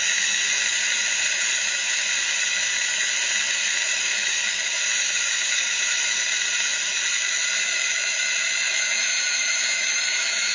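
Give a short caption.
High-speed precision drill press running free with nothing in the chuck: a steady high whine from the motor and spindle.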